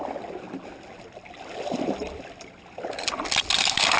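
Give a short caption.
Footsteps through shallow swamp water and brush: irregular sloshing and rustling.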